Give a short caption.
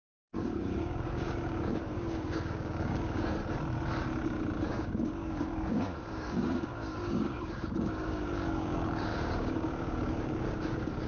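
Yamaha YZ250F dirt bike's four-stroke single engine running under way on a rough trail, heard close from the bike, its revs rising and falling as the rider works the throttle.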